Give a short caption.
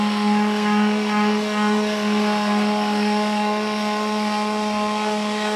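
DeWalt quarter-sheet finishing sander running steadily at full speed with a low buzzing hum. Its 320-grit pad is rubbing over the hardwood top of a walnut and maple chess board.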